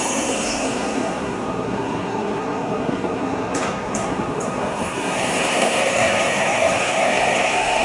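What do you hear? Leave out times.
Kintetsu 22600-series 'Ace' electric limited express pulling away.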